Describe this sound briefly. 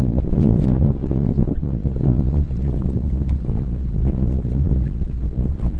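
Wind buffeting the microphone: a loud, gusting low rumble throughout.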